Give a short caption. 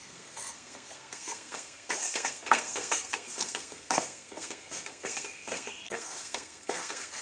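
Wooden spatula stirring and scraping gram flour roasting in ghee in a non-stick pan, with irregular taps and scrapes against the pan and a faint steady sizzle of the frying underneath.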